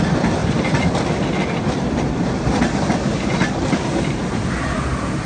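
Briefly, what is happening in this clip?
MBTA Orange Line subway train rolling in and passing close by, wheels clicking rapidly over rail joints with some squeal.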